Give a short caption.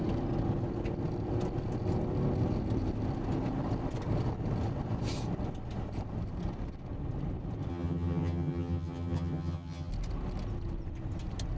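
Steady rumble of a vehicle driving along a dirt road, engine and tyre noise.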